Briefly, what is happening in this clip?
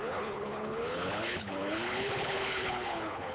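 Three-rotor rotary engine of a drift-built Mazda RX-7 revving hard, its pitch swinging up and down as the throttle is worked through the drift, with the rear tyres skidding and squealing.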